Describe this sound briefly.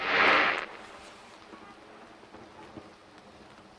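A single aerial firework shell bursting.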